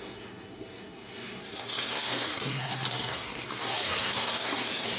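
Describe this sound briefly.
Thin clear polythene bag crinkling and rustling in irregular bursts as it is pulled open and unwrapped from a grape plant's stem and root ball.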